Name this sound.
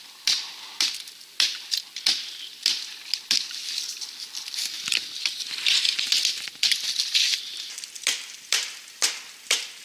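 wood chopping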